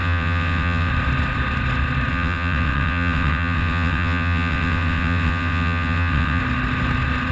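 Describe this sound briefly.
Vehicle engine running steadily while riding, at an even speed with no revving up or down.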